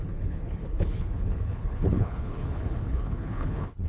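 Steady low engine and road rumble heard from inside a moving car's cabin, with a short dropout near the end.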